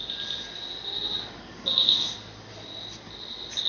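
High-pitched insect trilling, coming in repeated bursts of about half a second to a second.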